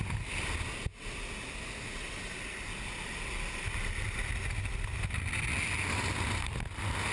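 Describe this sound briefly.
Engine and airflow noise inside a Pilatus Porter jump plane's cabin.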